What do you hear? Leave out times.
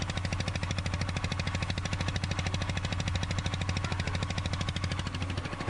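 A boat's engine running steadily, heard faintly, with a fast, even beat and a low hum.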